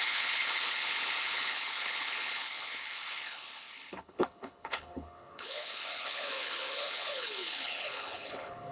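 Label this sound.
power tool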